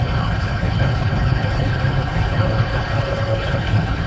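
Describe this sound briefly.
E-class tram running at speed on straight track, heard from inside the car: a steady low rumble of wheels on rail with several faint steady tones above it.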